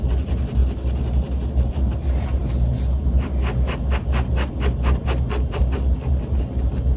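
Pen scratching on sketchbook paper in quick hatching strokes, faint, with a run of about five strokes a second through the middle.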